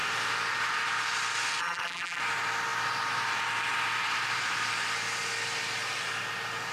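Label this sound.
combine harvester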